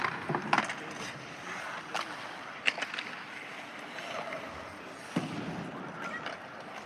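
Ice hockey skates scraping and carving on the ice, with several sharp clacks of sticks hitting pucks and pucks striking the boards, heard in a near-empty arena.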